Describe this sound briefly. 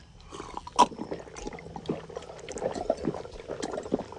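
A man gulping down a glass of sugar water.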